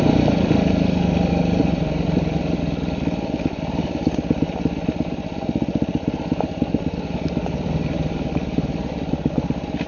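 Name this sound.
motorcycle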